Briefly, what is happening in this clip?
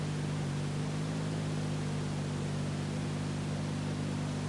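Steady hiss with a low electrical hum underneath and no other sound: the background noise of an old film or tape transfer that carries no soundtrack.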